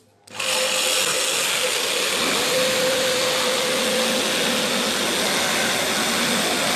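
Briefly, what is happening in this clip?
Electric jigsaw cutting a curved line through plywood.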